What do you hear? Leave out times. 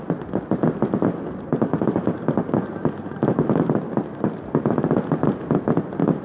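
Fireworks display firing continuously.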